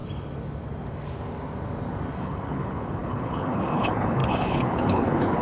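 Wire whisk stirring thick, freshly emulsified aioli in a glass bowl: a soft swishing that is faint at first and grows louder over the last few seconds, with a few light clicks.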